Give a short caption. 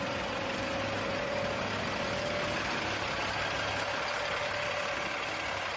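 Double-decker city bus's diesel engine running as it pulls away through street traffic.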